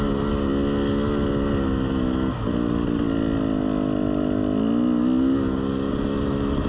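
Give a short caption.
Dirt bike engine running under way on a dirt trail, its pitch rising and falling again and again as the throttle is worked through the gears.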